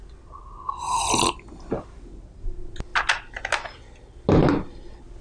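A person chewing a crunchy snack, with a drink from a glass about half a second in, then a few short clicks and a knock near the end as small framed pictures are set down on a table.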